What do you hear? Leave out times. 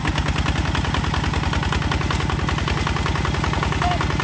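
Kubota ZT155 DI walking tractor's single-cylinder diesel engine running steadily with an even, rapid beat of firing strokes.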